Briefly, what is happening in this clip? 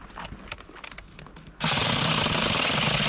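Battery-powered AOSTOK 6-inch mini chainsaw cutting into a soaking-wet branch.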